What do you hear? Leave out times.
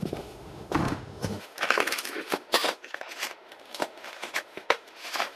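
Parts and packaging being pulled out of a cardboard box: irregular rustling with light clicks and knocks.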